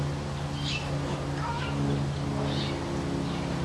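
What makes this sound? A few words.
birds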